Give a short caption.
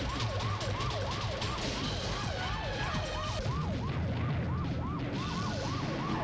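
Police siren in a fast yelp.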